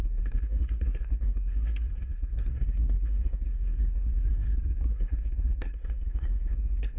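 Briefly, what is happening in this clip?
Steady heavy rumble of wind and vibration on a camera mounted to a racing wheelchair rolling fast on a rubber running track, with frequent small clicks and rattles.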